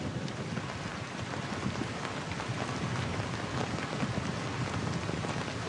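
Steady rain falling: an even hiss scattered with many small ticks of individual drops.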